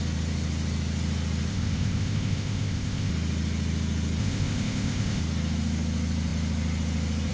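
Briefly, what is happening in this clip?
Heavy truck's diesel engine running steadily under way, heard from inside the cab.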